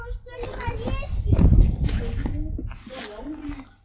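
Young children's voices: high-pitched wordless calls and vocalising, with a cough at the start. A loud low rumble comes about one and a half seconds in.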